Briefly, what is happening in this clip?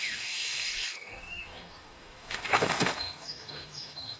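Wild birds singing in a swamp forest.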